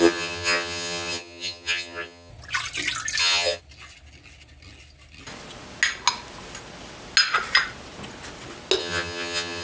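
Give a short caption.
Scattered clinks and taps of metal brake-caliper parts being handled and set down on a workbench.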